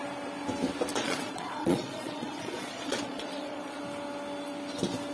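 A steady low machine hum with a second, higher tone, and a few sharp knocks and clicks of a utensil against a steel pot of spinach leaves, the loudest about one and a half seconds in and near the end.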